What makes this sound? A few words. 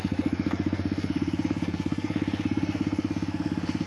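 motorcycle engine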